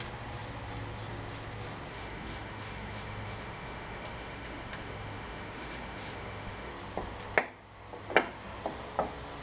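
A hand tool clicking steadily at about four ticks a second as a tap or ratchet is worked to clean up the threads of bolt holes in a cast iron tractor engine block; the clicking thins out, then five sharp metal clinks come in the last few seconds.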